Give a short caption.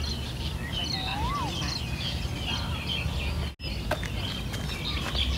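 Outdoor chorus of small birds chirping and twittering.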